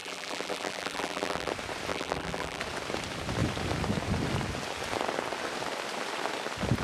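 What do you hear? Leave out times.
Quite heavy rain falling: a steady hiss of dense drops.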